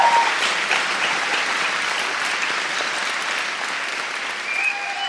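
Crowd applause, many hands clapping, slowly fading away, with a few brief pitched calls from the crowd just after the start and again near the end.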